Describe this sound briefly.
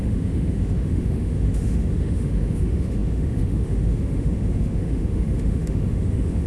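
Steady low rumble of a passenger aircraft in flight, heard inside the cabin: engine and airflow noise.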